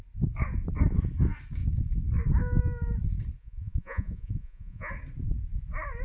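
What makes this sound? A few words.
dog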